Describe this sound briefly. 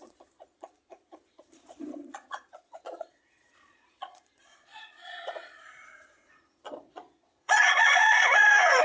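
Gamecock roosters crowing.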